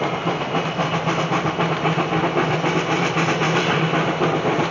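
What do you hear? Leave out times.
Bridgton & Saco River #7, a two-foot gauge steam locomotive, approaching, its rhythmic exhaust growing louder as it nears.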